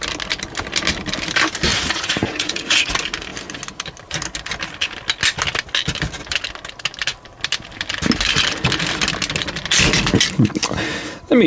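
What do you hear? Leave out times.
Hard plastic parts of a Transformers Devastator action figure clicking and clattering as they are handled and fitted together.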